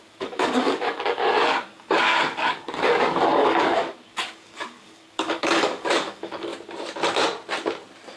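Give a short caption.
Hard plastic Beyblade stadium being handled and slid on a tabletop.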